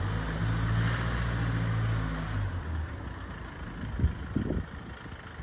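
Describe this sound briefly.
Street traffic.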